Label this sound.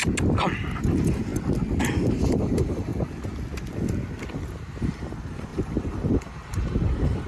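wind noise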